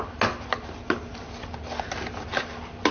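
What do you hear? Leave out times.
Small cardboard box and paper packaging being handled and opened by hand: a series of sharp clicks and taps with light rustling.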